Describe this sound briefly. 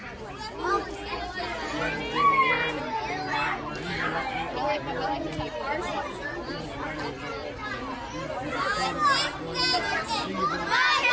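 Chatter of many overlapping voices, children's among them.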